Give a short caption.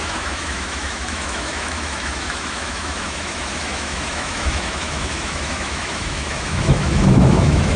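Heavy rain falling steadily in a squall line thunderstorm.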